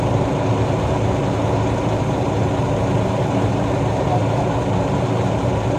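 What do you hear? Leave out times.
A route bus's diesel engine heard from inside the passenger cabin, running at a steady, unchanging speed with a low hum.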